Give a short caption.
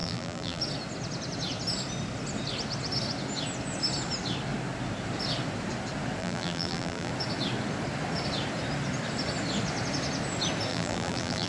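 Many small birds chirping and twittering in short, quick calls, over a steady rushing background noise that grows gradually louder.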